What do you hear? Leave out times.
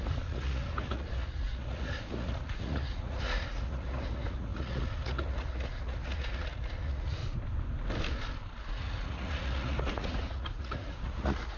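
Mountain bike ridden over a rough trail: a steady low rumble of wind and rolling noise on the microphone, with frequent clattering knocks from the bike over bumps.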